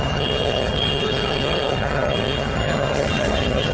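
Dense crowd hubbub: many voices talking and calling at once close around, with road traffic underneath. A high steady tone comes and goes through the first two and a half seconds.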